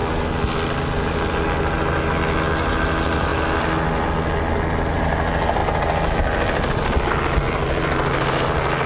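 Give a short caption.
Helicopter hovering overhead, a steady drone of rotor and engine with no change in level.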